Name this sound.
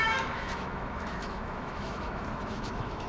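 horn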